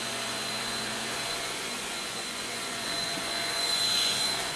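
Cordless stick vacuum running, its powered brush head pushed over a shag rug: a faint steady whir with a thin high whine, swelling briefly about four seconds in.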